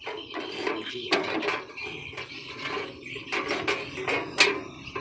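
Sheet-metal parts of a coffee huller's fan and blower housing clinking and scraping as they are handled and fitted by hand, with several sharp metallic knocks, the loudest about four and a half seconds in.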